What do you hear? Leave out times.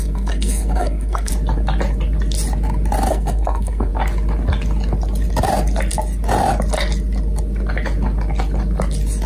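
A Doberman licking and chewing at a frozen strawberry ice pop.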